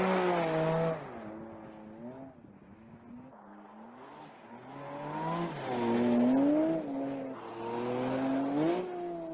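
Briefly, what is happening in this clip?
Porsche 718 Cayman GT4 RS's naturally aspirated flat-six revving up and down again and again as the car drifts on snow and ice, with stretches of hissing noise in between.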